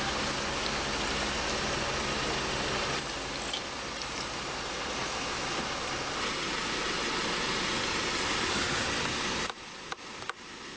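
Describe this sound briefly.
Car engine idling as a tyre rolls slowly over squishy toys and a hollow plastic skull, crushing them. Several short takes, with sudden jumps in level between them.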